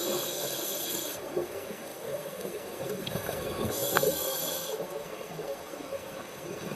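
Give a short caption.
Scuba diver breathing through a regulator underwater.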